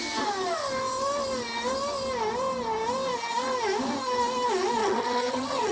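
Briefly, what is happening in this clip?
Handheld angle grinder cutting into a granite countertop for a sink opening.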